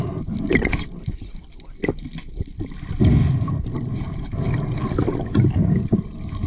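Underwater sound picked up through a camera housing: uneven surges of low water rush as the speargun and camera move through the water, with scattered sharp clicks.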